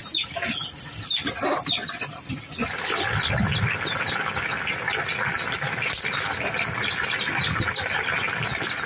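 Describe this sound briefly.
Small birds chirping in quick, repeated short downward calls, with scattered sharp clicks and a thin steady high whine.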